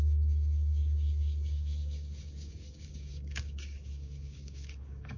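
A low steady hum that fades about one and a half seconds in, under faint rubbing of a small brush dabbing ink onto paper, with two light clicks later on.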